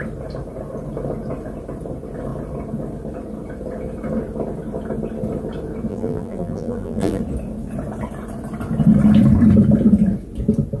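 The last water draining out of a stainless steel kitchen sink, gurgling down the drain with scattered drips. A louder gurgle comes about eight and a half seconds in, then the sound dies away near the end.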